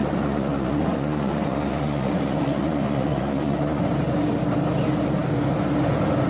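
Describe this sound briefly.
Small park train running along its track, heard from aboard.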